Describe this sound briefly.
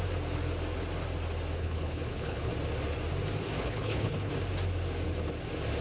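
Inside a Volvo B5LH hybrid double-decker bus on the move: the drivetrain's low drone rises and falls in pitch as the bus speeds up and slows, over steady road noise.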